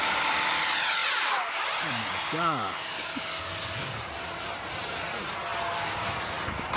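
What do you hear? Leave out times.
Electric ducted fan RC jet, a 90 mm Schübeler fan with an inrunner motor on a 12-cell pack, flying: a steady high-pitched fan whine over a rush of air.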